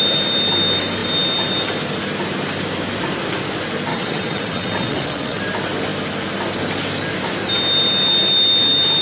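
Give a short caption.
A machine running steadily with a loud mechanical clatter.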